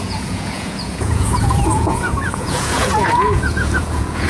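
Country chickens clucking as they feed: short, soft calls in small groups about one and a half and three seconds in, the second group the loudest.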